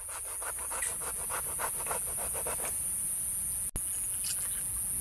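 Knife scraping the scales off a fish on a wooden plank: a quick run of rasping strokes, about five a second. The sound drops out abruptly twice, right at the start and again about three and a half seconds in.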